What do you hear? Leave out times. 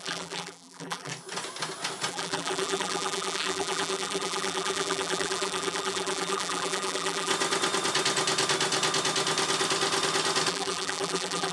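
CNY E900 embroidery machine stitching: a fast, even clatter of needle strokes over a steady hum.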